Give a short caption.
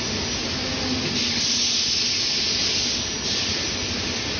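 Balloon-dipping machinery running: electric motors driving V-belts and pulleys, a loud steady mechanical noise with a strong hiss over a low rumble.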